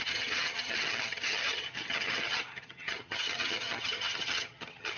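Hand-cranked ice shaver being turned, its blade scraping and crunching ice into a bowl: a continuous gritty shaving noise broken by a few short pauses.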